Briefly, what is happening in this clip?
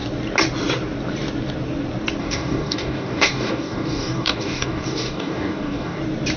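Mouth sounds of eating river snails and rice by hand.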